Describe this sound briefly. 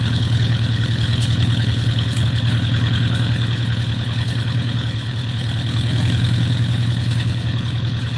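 2004 Subaru WRX's turbocharged flat-four engine with STI upgrades and an aftermarket exhaust, heard at the tailpipe. It idles steadily.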